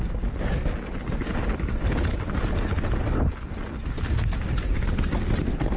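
Canyon Torque enduro mountain bike running fast down a dirt singletrack: a steady rumble of tyres and wind buffeting the microphone, with many quick rattles and knocks from the bike over the bumps.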